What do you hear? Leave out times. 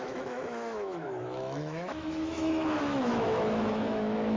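Long, drawn-out cat yowls that waver slowly up and down in pitch, sometimes two at once.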